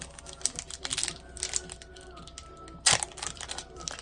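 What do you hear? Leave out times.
Foil wrapper of an Upper Deck Series Two hockey card pack crinkling and tearing as it is pulled open by hand, in irregular crackles.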